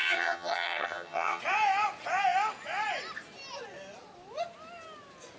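A high-pitched voice chanting or singing short, pitch-bending syllables about twice a second, followed by a few softer gliding, whistle-like tones.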